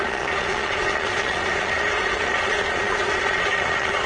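KitchenAid Artisan stand mixer running with its dough hook: a steady motor hum with a high whine.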